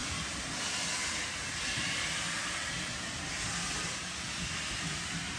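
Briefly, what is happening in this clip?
Steam hissing as a steam-hauled train pulls past, its coaches rolling by.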